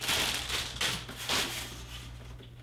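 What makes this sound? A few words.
plastic bag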